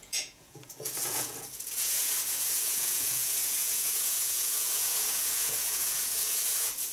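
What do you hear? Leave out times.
A thin clear plastic bag rustling and crinkling as it is handled, in two long stretches.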